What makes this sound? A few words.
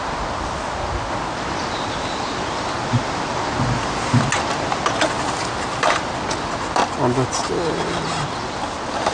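thump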